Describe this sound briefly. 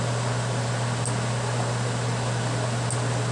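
A steady low hum with an even hiss, and a few faint clicks.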